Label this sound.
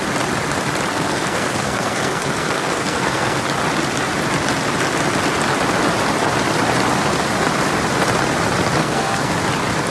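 rain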